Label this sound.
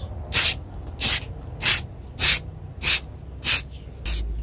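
spray can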